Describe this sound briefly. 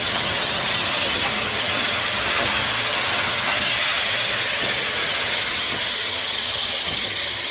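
JNR Class D51 steam locomotive D51 498 hissing steam steadily as it draws in slowly and stands.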